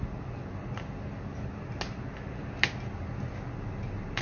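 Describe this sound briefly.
Stitches being unpicked from a jacket seam by hand: four small sharp clicks of thread snapping.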